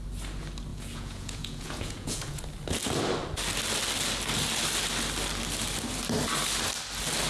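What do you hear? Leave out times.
A plastic mailer bag and the wrapping inside it crinkling and rustling as a parcel is torn open and a pair of sneakers is unwrapped.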